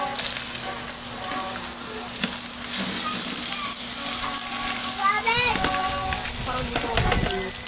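Pork belly slices sizzling steadily on a hot grill pan. Metal tongs click now and then as the strips are turned.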